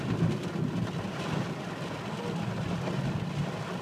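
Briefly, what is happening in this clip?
Heavy rain falling on a car's roof and windshield, heard from inside the cabin as a steady wash of noise with a constant low rumble underneath.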